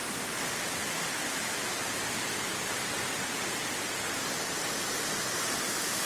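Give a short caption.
Steady rushing of seawater in a rocky cliff cave, an even wash of noise that does not rise or fall.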